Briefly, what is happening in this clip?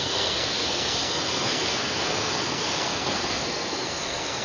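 MiG-29 fighters' twin Klimov RD-33 turbofan engines running up, with a steady jet rush under a high turbine whine that rises in pitch. Later, whines from more than one engine bend down and back up as the engines settle and the jets move off.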